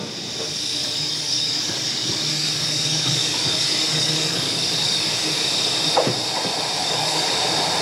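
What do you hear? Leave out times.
Heritage electric trams running on rails.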